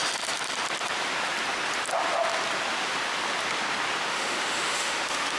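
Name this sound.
dog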